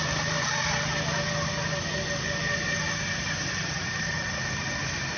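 A steady low motor hum over a constant background noise, with a brief rustle a little under half a second in.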